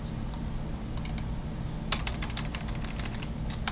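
Typing on a computer keyboard: a few light keystrokes about a second in, then a quick run of keystrokes through the second half.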